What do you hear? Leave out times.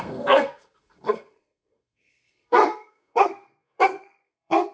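Cane Corso puppy barking at its mother in a string of short, sharp barks. The first few are irregular.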